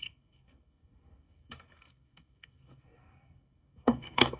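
Metal parts of an engine's piston and connecting rod clinking as they are handled, with a few sharp clicks from a metal pick. Near the end comes a quick run of louder clattering knocks as the piston is handled against the wooden bench.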